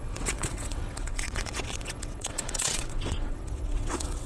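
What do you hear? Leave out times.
Clear packing tape being pulled, torn and pressed onto a crinkly plastic cover wrapped around a folded soft top: scattered rips and crinkling.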